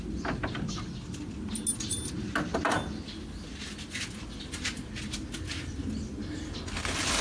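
Metal clinking and light clattering as the old valve spring and the spring compressor tool are handled, with a few small ringing clinks about two seconds in and the loudest sharp metal-on-metal clink just before three seconds. A rustle near the end.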